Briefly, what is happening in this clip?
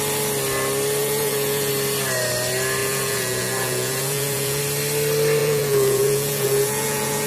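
Backpack petrol brush cutter running at high speed as it cuts grass, a steady engine note.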